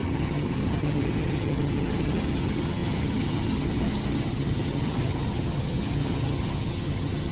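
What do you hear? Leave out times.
CSX freight train's multi-level autorack cars rolling past close by: a loud, steady rumble of steel wheels on the rails, heaviest in the deep low end.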